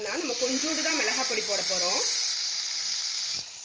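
Chopped okra, onion, tomato and green chilli sizzling as they fry in a clay pot: a loud, steady hiss that stops near the end, just after a single click. A woman's voice talks over the first half.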